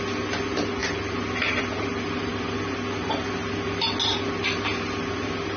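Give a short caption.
Scattered light clinks and taps of steel kitchen utensils and a glass jar being handled as cooking oil or ghee is spooned out.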